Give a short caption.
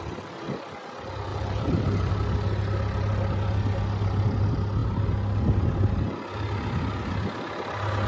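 John Deere 650G bulldozer's diesel engine idling steadily, heard up close.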